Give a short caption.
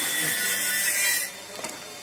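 Table saw ripping weathered reclaimed boat-wood planks: a steady blade-and-motor whine under the hiss of the cut.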